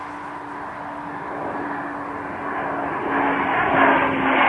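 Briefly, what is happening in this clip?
A pair of Eurofighter Typhoon jets, each with twin EJ200 turbofans, flying low overhead in a two-ship formation.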